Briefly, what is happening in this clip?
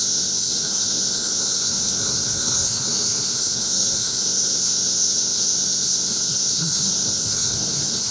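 Chorus of periodical cicadas: a steady, unbroken high-pitched drone of many insects singing together, without pause or change.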